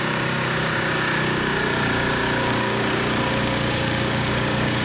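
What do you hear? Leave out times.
Old-style cordless Ryobi jigsaw sawing steadily through a wooden board, its blade running under constant load. The cut is seriously slow.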